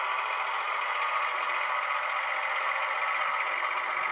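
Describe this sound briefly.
Sound module of an H0 model DR class 106 diesel shunting locomotive playing diesel engine sound through its small onboard speaker.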